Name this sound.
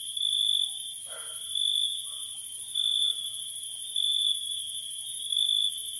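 cricket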